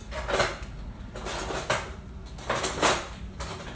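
Kitchen cutlery and dishes clinking and clattering in several short knocks about a second apart, as a small knife is looked for among the utensils.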